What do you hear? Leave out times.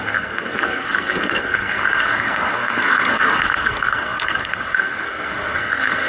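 Ride noise from a low-mounted camera rolling along a paved city street: a steady high hum with frequent sharp rattles and clicks.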